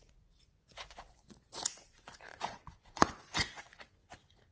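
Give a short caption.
Soft clay and slime being squeezed, stretched and torn by hand.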